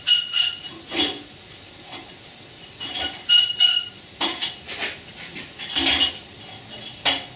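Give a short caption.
Steel parts clinking and clanking against each other in irregular bursts, many hits leaving a short metallic ring, as a clamp is fitted to hold a small sheet-metal piece for hole-sawing.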